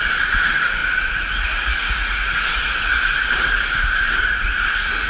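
Electric 4x4 short course RC trucks racing, their motors and geartrains giving a steady, unbroken whine over a low rumble.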